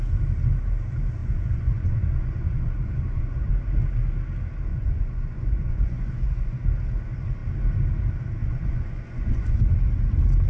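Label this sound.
car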